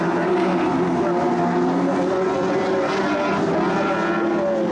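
Engines of several Lightning Sprint cars racing together on the dirt track, a loud steady mix of high revs with some pitches rising and falling as the cars go through the turn.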